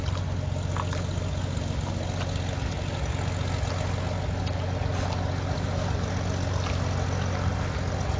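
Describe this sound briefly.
Small floatplane's propeller engine running steadily as it taxis on the water, slowly growing louder.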